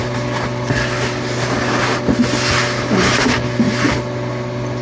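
Rustling and handling noises as items are dug out of a shipping package, loudest in a couple of short bursts in the middle, over a steady low hum.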